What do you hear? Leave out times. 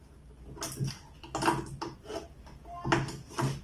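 Hand work on a washer-dryer's aluminium heater duct.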